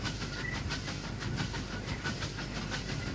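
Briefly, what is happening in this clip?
K-class 2-8-0 steam locomotive K160 under way.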